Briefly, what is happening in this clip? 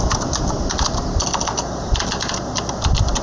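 Computer keyboard typing in several quick bursts of keystrokes with short pauses between them, as a terminal command is entered.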